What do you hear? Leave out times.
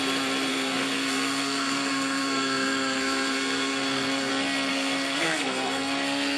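Electric motor and gear drive of an RC ornithopter giving a steady whine.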